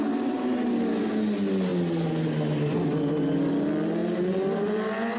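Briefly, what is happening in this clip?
Racing motorcycles at speed, engines rising in pitch in steps as they change up through the gears and falling as they pass and brake. It comes as a series of short clips with abrupt cuts between them.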